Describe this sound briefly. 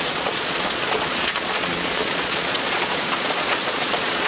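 A downpour of rain mixed with hail pelting a balcony: a steady, dense hiss with many small sharp ticks of hailstones striking the concrete floor and the board along the railing.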